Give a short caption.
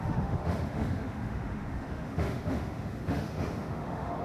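Meitetsu electric commuter train crossing a steel truss railway bridge.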